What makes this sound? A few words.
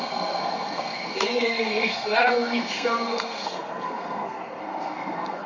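camera zoom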